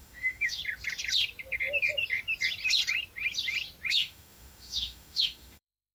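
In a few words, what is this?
frying food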